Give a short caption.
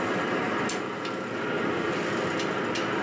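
Mechanical power hammer striking hot steel bar stock as it is drawn out.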